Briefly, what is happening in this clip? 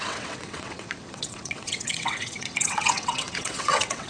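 A drink poured from a ceramic pitcher, faint dripping and splashing.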